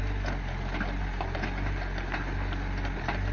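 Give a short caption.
Tracked excavator's diesel engine running steadily.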